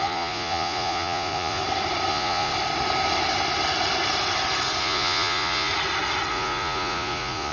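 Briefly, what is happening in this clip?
Radio-controlled scale model of a Super Cobra helicopter hovering low, its engine whine and rotor noise running steadily at a constant pitch.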